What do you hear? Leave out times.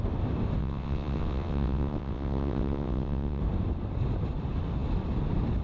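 Strong wind rushing over an action camera's microphone in flight under a tandem paraglider.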